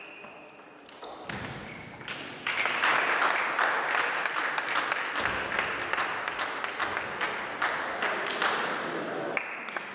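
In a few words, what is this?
table tennis ball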